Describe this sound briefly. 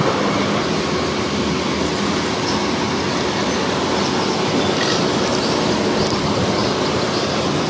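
Steady, even hiss of outdoor background noise.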